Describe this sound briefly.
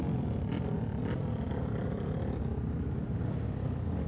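A convoy of many motorcycles passing close by, their engines revving in a continuous overlapping drone whose pitches rise and fall as individual bikes go past.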